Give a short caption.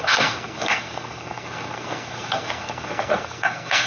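Light clicks and knocks of hands and a precision screwdriver on a plastic airsoft drum magazine.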